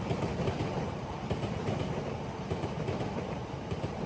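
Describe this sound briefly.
Electric passenger trains, among them a JR Narita Express, running past on the tracks: a steady rumble of wheels on rail with repeated clickety-clack over the rail joints.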